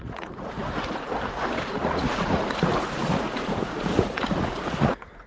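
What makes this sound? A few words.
shotgun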